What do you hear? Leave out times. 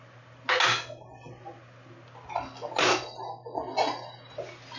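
Cardboard trading-card boxes being handled and set down on a table: about five separate knocks and scrapes.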